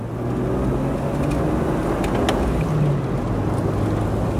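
Steady drone of a car driving on a highway, heard from inside the cabin: low engine hum and tyre noise. It fades in at the start, with a few faint ticks about halfway through.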